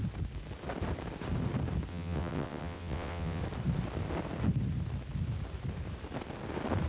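Wind buffeting a camcorder microphone: a loud, uneven, gusty low rumble with rushing noise above it, swelling and dropping every second or so.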